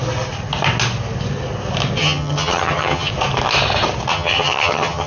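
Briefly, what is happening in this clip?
Clear plastic retail pouch of a phone case crinkling and rustling as fingers handle and tug at its sealed edge, with scattered small crackles.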